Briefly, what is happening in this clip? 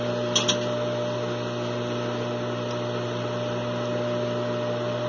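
Jack industrial overlock (interlock) sewing machine humming steadily while switched on.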